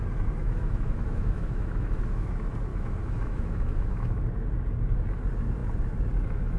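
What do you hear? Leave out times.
Car driving at a steady cruising speed on the highway: a constant low rumble of tyres and engine, heard from inside the car.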